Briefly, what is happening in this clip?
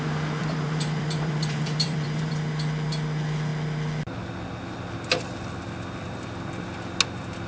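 Microwave oven running with a steady low hum, while a pumpkin burns inside with scattered sharp crackles and pops.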